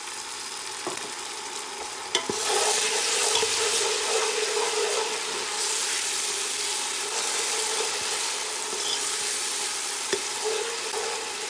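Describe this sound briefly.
Chopped onion, garlic, chillies and tomato frying in oil in a stainless steel pot, sizzling steadily while a metal spoon stirs them, clinking and scraping against the pot now and then.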